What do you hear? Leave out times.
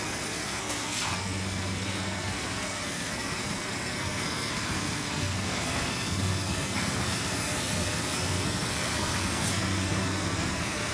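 CNC fiber laser tube-cutting machine running.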